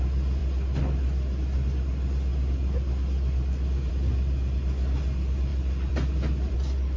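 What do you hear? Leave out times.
Cooking at the stove: a few short clinks and knocks of utensils and chopped onion going into a pot of stew.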